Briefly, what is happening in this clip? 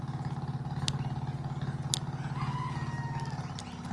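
A rooster crowing a few times over a steady low hum, with scattered sharp metal clicks and a quick run of clicks from hand tools working a bicycle wheel hub's axle nut and loose ball bearings.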